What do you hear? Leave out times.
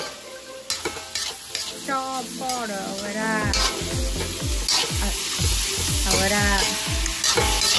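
Fish balls and onions stir-frying in a wok: a steady sizzle with a metal spatula scraping and clacking against the pan.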